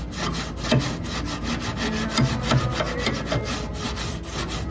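Coarse 80-grit sandpaper on a hand block rasping over bare steel body panel in quick back-and-forth strokes, about four a second. The sanding is guide-coat-style marking that shows up the remaining high and low spots of a pulled-out dent.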